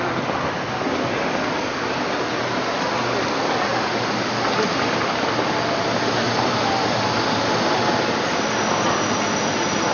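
Kitakyushu Monorail train on rubber tyres pulling into the station along its elevated concrete beam: a steady rolling noise, with a faint high whine in the second half.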